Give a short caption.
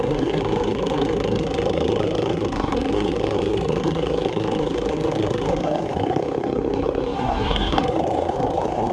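Go-kart engine running hard through a lap, heard from the driver's seat.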